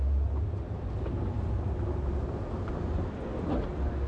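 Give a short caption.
Escalator running, a steady low rumble under a diffuse hall noise.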